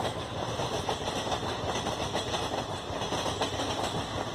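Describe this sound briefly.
Rohtak–Rewari DEMU, a dual-fuel diesel-CNG multiple unit with two power cars, passing close by on the track.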